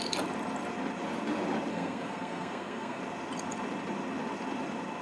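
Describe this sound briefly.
A few sharp hammer taps on a centre punch marking a metal strip.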